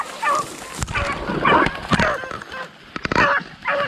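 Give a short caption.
Beagles baying while running a rabbit.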